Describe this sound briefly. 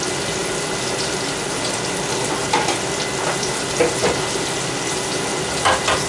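Food frying in a pan of hot grease, a steady sizzle.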